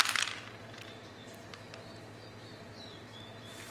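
Dice thrown onto a wooden backgammon board: a quick clatter of several hits just after the start, followed by a few light clicks as checkers are moved. A faint, high, wavering chirp sounds in the background near the end.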